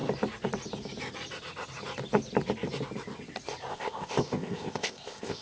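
Black Labrador panting hard, with a few sharp clicks from the rock held in its mouth.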